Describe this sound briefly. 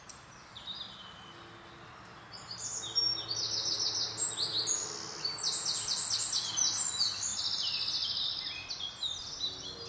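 Songbirds singing.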